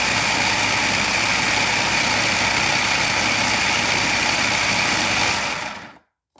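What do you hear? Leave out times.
Food processor motor running steadily at full speed, churning a thick peanut-butter and cocoa paste.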